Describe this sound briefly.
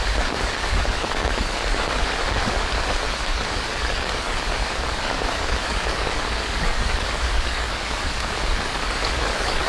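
Steady rain falling on hard surfaces, with many individual drops ticking close by.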